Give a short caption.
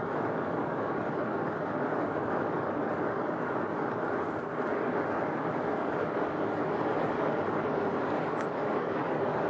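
Steady road and engine noise heard inside a moving car's cabin, an even rumbling hiss.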